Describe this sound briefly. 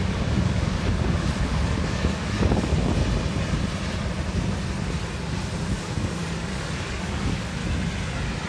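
Wind buffeting the microphone, loud and low, over the rumble of a long container freight train's wagons rolling past on the track.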